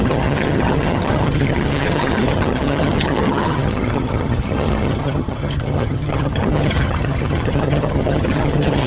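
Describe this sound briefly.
Mountain bike descending a rough dirt trail: wind rushing over the microphone with tyre noise and frequent knocks and rattles from the bike over the ground.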